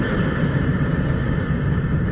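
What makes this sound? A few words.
horse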